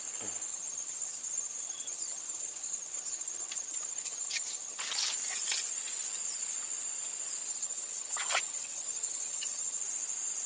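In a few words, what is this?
insects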